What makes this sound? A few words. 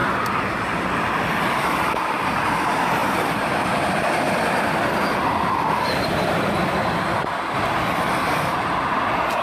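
road traffic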